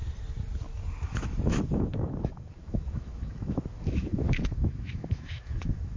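Wind rumbling on the microphone, with scattered light footsteps and knocks on concrete as the camera is carried around the parked motorcycle.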